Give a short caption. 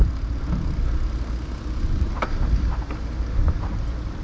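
Wind rushing over the microphone and tyre rumble from a bicycle rolling on pavement.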